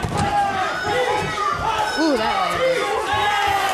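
Shouting voices in an arena hall, from cageside and the crowd, during an MMA exchange, with a dull thud of a punch landing about half a second in.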